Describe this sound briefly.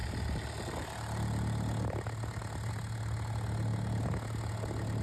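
Diesel engine of a piece of construction equipment running steadily at idle, heard close up in its open engine bay.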